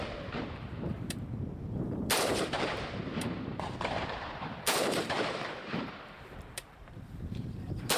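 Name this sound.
rifle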